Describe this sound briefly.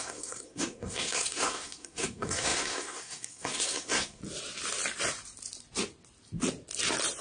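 Foam-bead slime (floam) being squeezed and stretched by hand: irregular crunchy crackling and tearing as the beads grind together and the slime pulls apart.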